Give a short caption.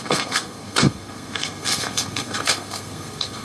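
Scattered light clicks and taps at an irregular pace.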